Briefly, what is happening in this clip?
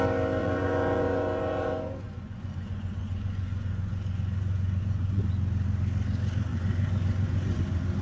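Union Pacific diesel freight locomotive sounding its air horn for a grade crossing: four blasts.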